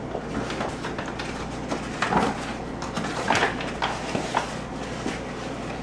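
Spoon stirring pancake batter in a bowl: irregular scrapes and light knocks of the utensil against the bowl.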